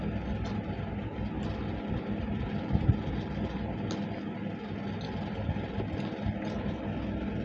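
A steady, machine-like background hum, with scattered soft clicks and smacks of people chewing rice and chicken curry eaten by hand.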